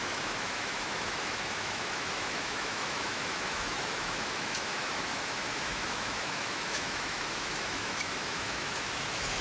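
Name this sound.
stream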